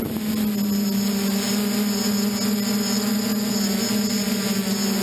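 Steady drone of an FPV model aircraft's motor and propeller, heard through its onboard camera, with a brief wobble in pitch just after the start.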